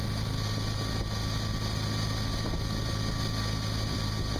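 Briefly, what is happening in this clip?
Ski boat's engine running at a steady drone while towing a water skier, with wind buffeting the microphone.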